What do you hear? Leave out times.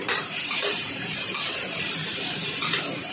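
A metal spatula scraping and clanking against a stainless steel wok as julienned vegetables are stir-fried, with irregular sharp clanks over a steady sizzle.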